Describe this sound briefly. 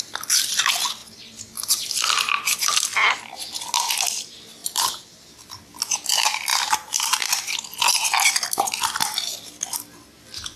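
Clear slime with yellow beads squelching and crackling as it is squeezed out of a plastic bottle onto a glass plate. In the later part come a run of sharp scissor snips as the slime is cut.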